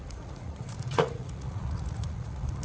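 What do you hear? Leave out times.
Wood fire burning in a fire pit.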